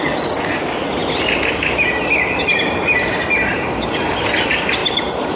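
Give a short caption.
Fieldfare singing.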